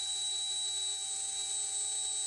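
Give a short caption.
LEDF68-1A35 68 mm electric ducted fan running steadily on a 14.8 V 4S battery, a jet-like whine with a steady high tone over rushing air. It holds constant power on a thrust stand, pushing about 1.45 kg of thrust; a lower hum within it creeps slowly up in pitch.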